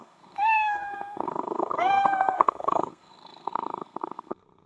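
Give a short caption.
Domestic cats purring and meowing.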